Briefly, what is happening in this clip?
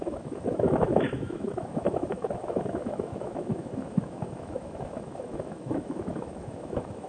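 Wind buffeting the microphone in flight, an uneven crackling rush with no engine running: the paramotor trike is gliding engine-out.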